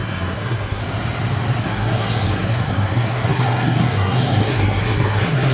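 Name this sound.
rumble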